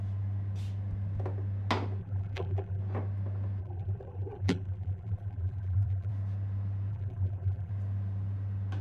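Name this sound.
cutting board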